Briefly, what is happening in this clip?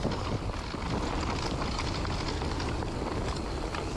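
Wind buffeting the camera microphone and mountain bike tyres rumbling over a dirt trail on a fast descent, with frequent rattles and knocks from the bike over roots and bumps.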